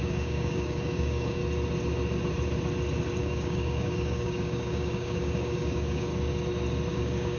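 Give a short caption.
South Bend Heavy 10 metal lathe running steadily with a constant hum and whine while the tool is hand-fed along the work to turn a shoulder.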